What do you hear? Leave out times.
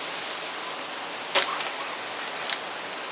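Steady hiss with a few scattered clicks.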